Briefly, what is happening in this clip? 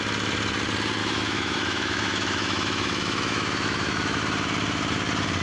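Small stationary engine running steadily under load, driving a paddle mixer through a belt and gear reducer as its blades churn moist soil.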